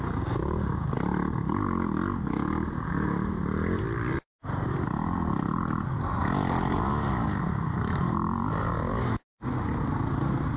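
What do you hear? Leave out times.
Dirt bike engines running hard and revving, the pitch rising and falling with the throttle.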